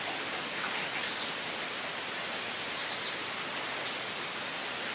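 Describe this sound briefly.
Steady rain falling on woodland foliage: an even hiss with louder single drops ticking now and then.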